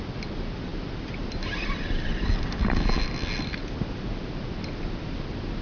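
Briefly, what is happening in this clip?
Low, steady rumble of wind and water around a small boat.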